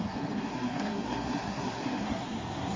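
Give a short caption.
JCB 3DX backhoe loader's diesel engine running steadily as the operator works the backhoe arm around a concrete culvert pipe.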